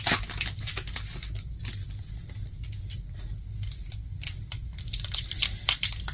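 A foil Lorcana booster pack wrapper being crinkled and torn open by hand, in scattered crackles and sharp snaps with a quieter stretch in the middle.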